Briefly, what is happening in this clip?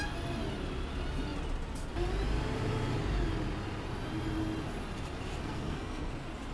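Diesel engine and cab noise of an Eicher-chassis sleeper coach moving at low speed, heard from the driver's cab: a steady low rumble whose pitch rises and falls slightly as the bus manoeuvres.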